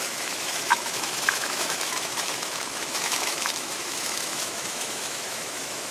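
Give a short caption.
Edamame pods tumbling out of a crinkling plastic bag into a small metal pan.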